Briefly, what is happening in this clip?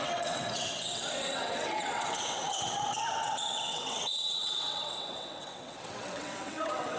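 A basketball being dribbled and bounced on a gym court, with players and onlookers calling out over it, echoing in a large indoor gymnasium.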